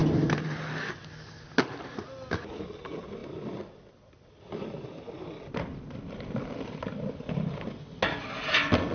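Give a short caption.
Aggressive inline skates rolling on concrete and brick, with many sharp clacks and knocks from landings and from hard wheels and frames striking the ground and rails.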